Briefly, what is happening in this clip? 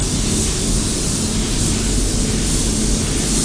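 Spray gun hissing as it sprays clear lacquer onto a car's front wing, over a steady low hum.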